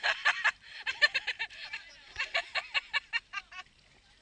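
People laughing in quick bursts of rapid 'ha-ha' pulses, three runs of them over a steady background hiss.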